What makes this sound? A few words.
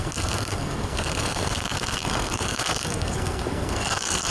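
dry leaves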